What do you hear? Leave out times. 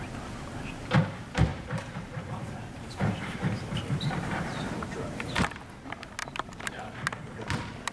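Rubber balls thrown hard at a wall and bouncing back at a catcher in a blocking drill.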